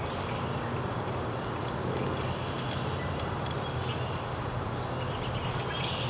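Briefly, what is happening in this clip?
Outdoor ambience of a steady low rumble.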